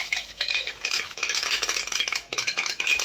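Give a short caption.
An opened Funko Soda collectible can being handled: a rapid run of small rattles and scrapes as the plastic-wrapped vinyl figure is pulled out against the thin metal can.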